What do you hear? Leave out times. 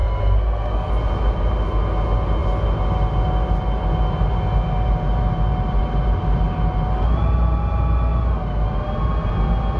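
Engines of a high-speed passenger ferry heard from inside the cabin.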